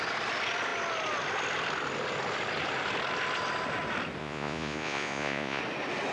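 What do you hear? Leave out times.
Class 37 diesel locomotive's English Electric V12 engine running under power, heard from an open window of the train behind it, with wind and wheel noise.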